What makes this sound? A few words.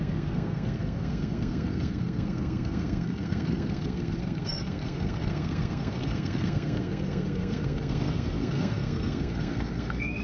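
motorcycle engine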